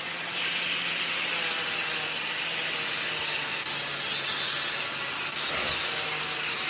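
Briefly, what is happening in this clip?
Angle grinder with a flap disc running steadily as it grinds the edges and corners of a thick steel plate round.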